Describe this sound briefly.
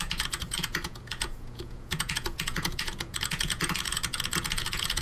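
Fast continuous typing on an OTD 456GT tenkeyless mechanical keyboard fitted with DCS-profile keycaps: a dense, irregular stream of key clacks with a harsh sound, broken by brief pauses a few times.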